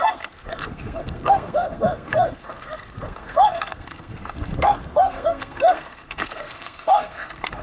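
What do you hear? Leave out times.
A dog barking in quick runs of two to four barks, again and again.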